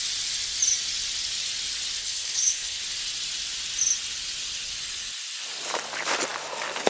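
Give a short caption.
Outdoor rural ambience.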